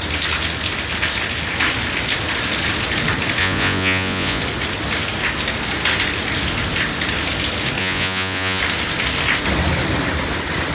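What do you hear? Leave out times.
Heavy rain pouring steadily onto the street and surfaces.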